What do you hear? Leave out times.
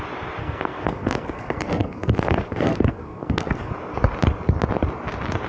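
Quick, irregular tapping clicks of fingers typing on a phone's touchscreen keyboard, picked up by the phone's own microphone over a steady hiss.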